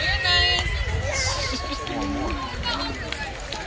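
Indistinct voices: several people talking at a distance, over a steady low rumble.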